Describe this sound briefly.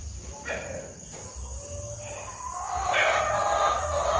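Scattered calls from farm animals.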